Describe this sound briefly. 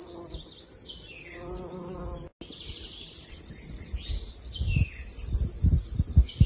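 A steady, high-pitched chorus of insects.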